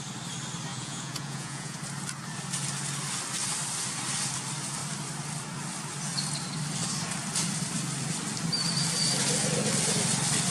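A steady low engine-like hum under outdoor background noise, with two faint, brief high squeaks from young macaques, the longer one about nine seconds in.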